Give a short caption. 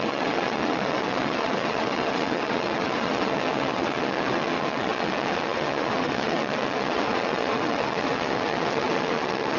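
Vertical milling machine running steadily while its dovetail cutter mills a dovetail slot in a fluoroplastic (PTFE) block: constant spindle and gear noise mixed with the sound of the cut.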